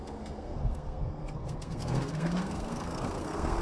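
Wind and road rumble while riding an e-bike, with a few light ticks in the first two seconds. About two seconds in, a short rising whine from the electric motor as the bike speeds up.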